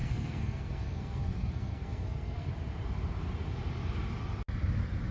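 GEK diesel-electric locomotive idling while stopped, a steady low rumble. The sound drops out for an instant about four and a half seconds in.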